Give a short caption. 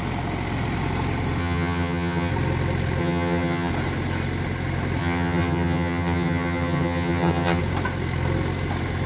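JCB 3DX backhoe loader's diesel engine running steadily while the backhoe works.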